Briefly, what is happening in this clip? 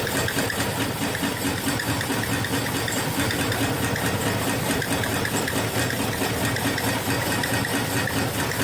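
Homemade four-cylinder Stirling engine running steadily, its mechanism giving a fast, even clatter.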